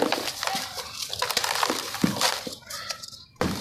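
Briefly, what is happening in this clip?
Dry, gritty sand-and-cement lumps crushed and crumbled by hand, with dense crunching and crackling and the hiss of powder sprinkling down.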